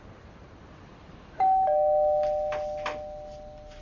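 Two-tone doorbell chime, ding-dong: a higher note about one and a half seconds in, then a lower note a moment later, both ringing on and fading slowly.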